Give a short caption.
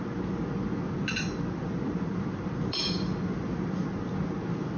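Metal cutlery clinking against ceramic dinner plates and a bowl.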